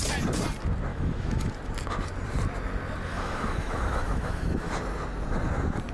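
Steady low rumble of motor vehicles on a street, with a few soft knocks.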